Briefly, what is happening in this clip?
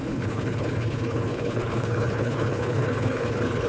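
Parsun 25 two-cylinder two-stroke outboard running in a test tank.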